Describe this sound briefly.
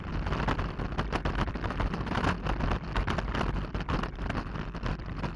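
Mountain bike clattering down a rough trail: steady tyre noise on dirt and rock, with dense rattling and knocking from the bike.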